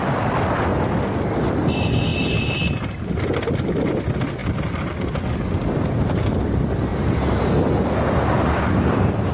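Wind buffeting the microphone of a camera riding in a moving vehicle, over the low rumble of the vehicle on the road. A brief high-pitched tone lasting about a second sounds about one and a half seconds in.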